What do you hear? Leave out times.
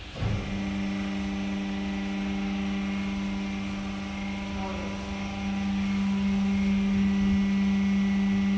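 Hydraulic power unit of a 60-ton cold press.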